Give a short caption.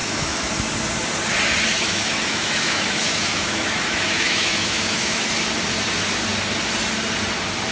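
Compressed-air blow gun hissing in bursts.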